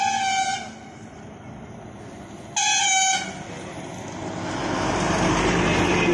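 A vehicle horn sounds twice, about three seconds apart, the second blast shorter and louder. Then a bus drives past close by, its engine and tyre noise swelling to a peak about five and a half seconds in and fading.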